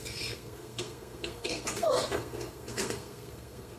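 A child sipping cold water from a glass, with small clicks and swallowing sounds, then letting out a loud breathy "whew" about two seconds in.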